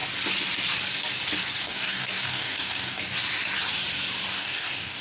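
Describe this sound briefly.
Chicken pieces and garlic sizzling in hot oil in a stainless steel wok, with a wooden spatula scraping and knocking against the pan as the chicken is stirred.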